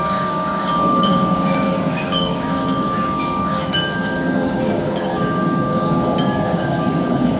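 Wind chimes ringing: irregular strikes at several different pitches, each note ringing on for a second or more.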